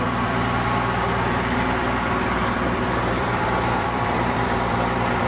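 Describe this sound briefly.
A fishing boat's engine running steadily under way, with wind and water noise.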